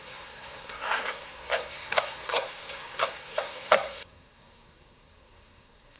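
Buldak ramen noodles with squid and onion sizzling in a hot frying pan while being stirred, with about nine sharp stirring strokes over the hiss. The sizzle cuts off suddenly about four seconds in, leaving quiet room tone.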